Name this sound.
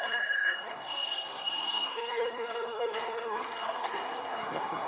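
tram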